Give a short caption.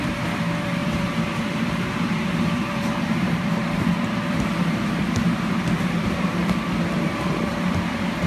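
Electric blower of an inflatable bounce house running, a steady drone that keeps the structure inflated.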